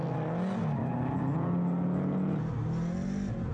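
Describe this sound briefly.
Nissan S13 drift car at full drift: the engine revs rise and fall again and again under throttle while the rear tyres squeal and skid.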